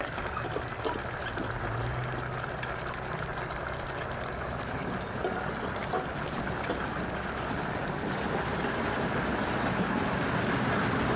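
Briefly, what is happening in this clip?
Beer poured in a thin stream into a stainless steel pot holding a whole chicken.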